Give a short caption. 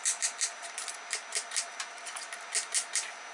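Kitchen knife cutting a potato into cubes on a thin plastic cutting board: irregular runs of sharp taps as the blade strikes the board.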